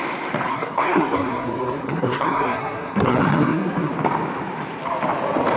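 Wooden tennis racquets striking the ball in a rally, sharp hits roughly a second apart over the steady crackling hiss of an old film soundtrack. The background noise steps up louder a little over two and a half seconds in.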